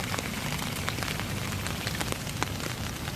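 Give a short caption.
Heavy rain falling steadily onto a river: a dense, even hiss full of sharp drop ticks.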